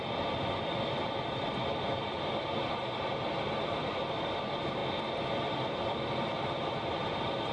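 Steady hiss of FM receiver static from a 2 m amateur transceiver with the squelch open on the CAPE-2 satellite's beacon frequency, mixed with car road noise in the cabin. A few brief tones break through near the end.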